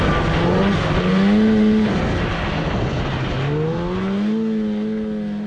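Snowmobile engine running under throttle, its pitch rising as it speeds up about a second in and again around four seconds, then fading out near the end.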